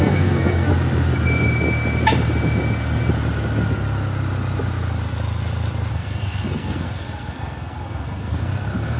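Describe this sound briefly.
Mitsubishi Canter diesel truck grinding up a steep grade, its engine under heavy load in a steady low drone.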